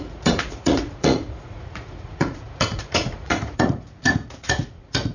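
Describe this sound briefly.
A knife scraping the exposed bone of a beef shank clean.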